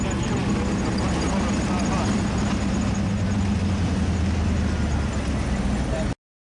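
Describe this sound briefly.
Engines heard from inside a push truck as it push-starts a sprint car.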